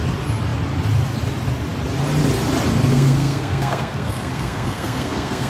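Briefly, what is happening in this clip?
Steady low rumble of motor vehicles, like road traffic.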